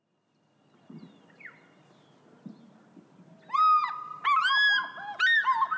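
Geese honking: a run of loud, repeated calls that starts a little before four seconds in, several of them overlapping.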